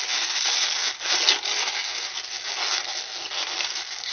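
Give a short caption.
Crinkly wrapping on a small toy being torn and crumpled open by hand.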